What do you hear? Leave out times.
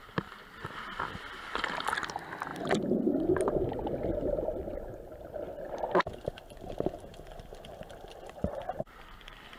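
Seawater sloshing and gurgling around a camera held at and just under the water surface by a swimmer.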